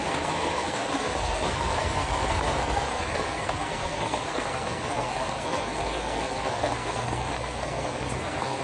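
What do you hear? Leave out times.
Steady road and tyre noise inside a moving car on a wet road.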